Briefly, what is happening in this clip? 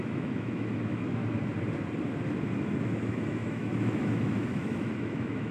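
Electric commuter train (KRL Commuter Line EMU) at a station platform.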